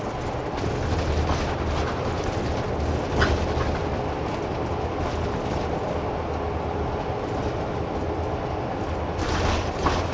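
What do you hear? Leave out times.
Inside a route bus on the move: the diesel engine's steady low hum under road noise, swelling now and then, with scattered knocks and rattles from the cabin.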